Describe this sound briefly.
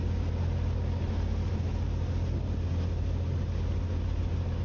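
Cruise boat's engine running steadily under way, a constant low drone with a faint steady tone above it, with wind rumbling on the microphone.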